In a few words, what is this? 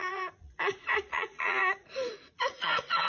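child voice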